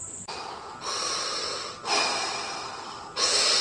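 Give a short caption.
A man taking three long, deep breaths one after another.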